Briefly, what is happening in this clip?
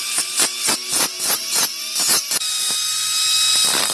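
Electric angle grinder with an abrasive disc grinding the steel of a leaf-spring cleaver blade.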